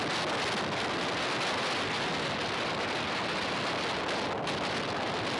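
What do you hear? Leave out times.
Wind rushing over the microphone of a phone on a moving motorcycle: a steady, even rush of noise with no clear engine note.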